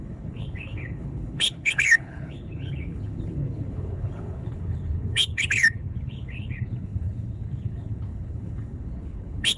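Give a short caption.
Red-whiskered bulbul singing.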